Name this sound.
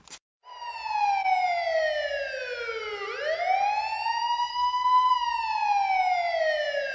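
siren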